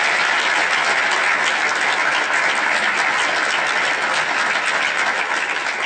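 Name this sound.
applause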